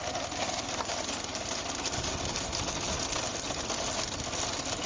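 Steady vehicle engine and road noise at a constant level, from a motor vehicle travelling at speed alongside a bullock-cart race.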